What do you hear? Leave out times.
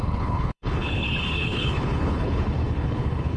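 Motorcycle engine running at road speed, with wind noise on the microphone.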